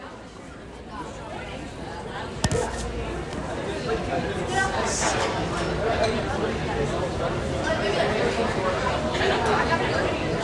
Busy Dinner in the Street Conversation sounds in Lisbon Portugal
Recorded this from my 2nd floor balcony in Lisbon, Portugal. It closely overlooked a small street in which restaurants had set up outside dining. Many people were out this evening, eating, talking and laughing.
Dinner, night, conversation, Lisbon, nighttime, balcony, outside, laughing, plates, Portugal, talking, busy, street, silverware